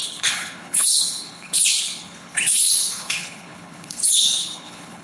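Newborn baby monkey crying very loud with repeated shrill screeches, about one a second, each starting sharply and trailing off, in distress at its first bath.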